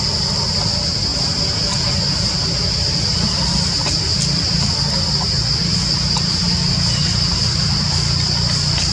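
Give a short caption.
Steady, high-pitched insect chorus droning without a break, over a low background rumble.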